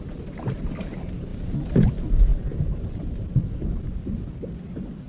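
Wind rumbling on the microphone and water slapping against a boat hull, with irregular small knocks and one louder thump about two seconds in.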